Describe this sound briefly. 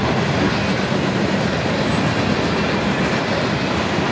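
Cars of a mixed freight train rolling past at speed: a steady loud noise of steel wheels running on rail.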